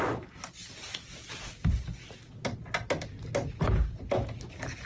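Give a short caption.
Handling noises from a Dell Optiplex 7080 small-form-factor PC's opened steel case being turned and worked on: scattered light clicks, knocks and rustling.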